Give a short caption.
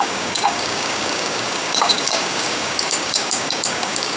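Fingernails and rings tapping and clicking on a small black wooden specimen frame as it is handled, with a tissue rustling against it. The taps are irregular and sharp.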